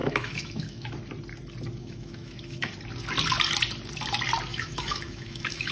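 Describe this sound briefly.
Hands rubbing and squeezing a cloth in a plastic bucket of water to lather a bar of white soap.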